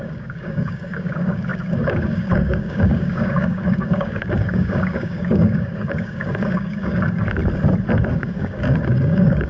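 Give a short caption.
RS Aero dinghy sailing hard through chop: water rushing along the hull, frequent slaps and knocks of waves on the hull, and wind buffeting the deck-mounted microphone, with a few louder surges.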